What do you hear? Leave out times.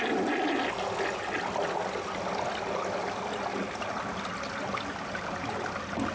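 A 1963 Briggs toilet flushing.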